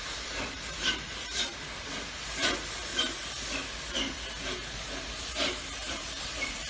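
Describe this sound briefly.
Steam locomotive hauling a train of coaches past: a steady hiss of steam.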